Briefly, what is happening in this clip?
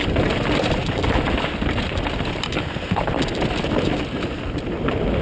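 Mountain bike ridden fast over rocky singletrack: a steady rush of wind on the microphone with tyres crunching over rocks and a constant run of sharp knocks and rattles from the bike taking the bumps.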